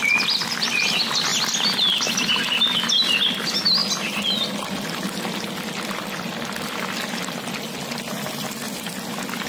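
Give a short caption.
Chicken wings deep-frying in hot oil in a cast-iron kazan.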